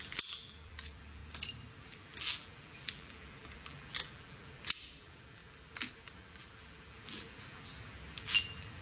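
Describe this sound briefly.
Irregular sharp clicks and clinks of the valve seat puller head's jaw segments knocking against each other and the housing as they are worked by hand into the O-ring and the inner housing, sometimes several in quick succession.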